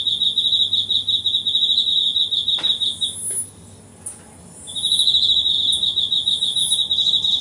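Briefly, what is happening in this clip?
A chorus of caged singing insects: an Emma field cricket (enma-koorogi) trills in three long stretches.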